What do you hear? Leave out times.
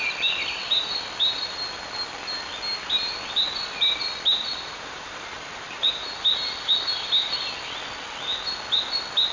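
Woodland songbirds singing.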